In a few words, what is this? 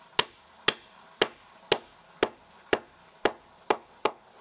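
hand tool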